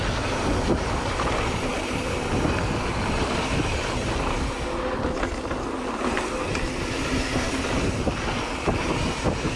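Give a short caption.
Mountain bike (a 2016 Ibis Mojo HD3) riding fast down dirt singletrack: tyres rolling on the trail and the bike rattling and knocking over bumps, under steady wind rushing over the action camera's microphone.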